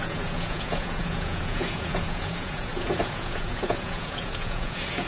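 Oily masala gravy crackling and sputtering at a simmer in a nonstick frying pan, with a few soft scrapes of a wooden spatula as the fish pieces are turned over.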